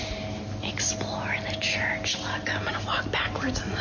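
A woman whispering quietly, over a faint steady low hum.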